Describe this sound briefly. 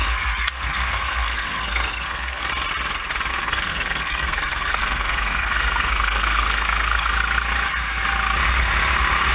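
Go-kart engine running under load at speed, heard from a camera mounted on the kart, with a dense rushing noise over a low rumble.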